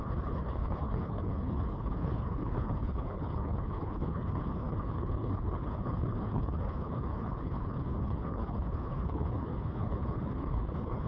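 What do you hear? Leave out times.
BMW F850GS motorcycle being ridden at a steady speed: the parallel-twin engine running evenly under road and wind rush, with no change in pace.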